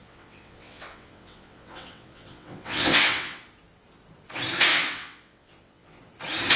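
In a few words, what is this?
power drill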